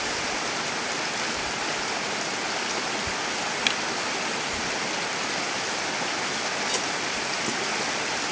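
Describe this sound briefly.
Steady rushing of a stream, with a few light clicks and taps as cooked rice is scooped from a wicker basket into a steel bowl with a spatula.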